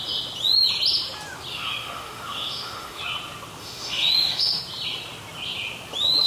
Kagawong, ON, Canada - Dawn chorus
Early morning birdsong, Lake Huron waves in distance. Recorded with LOM Uši Pro omni mics and Tascam DR-680mkII. EQ and levels postprocessing.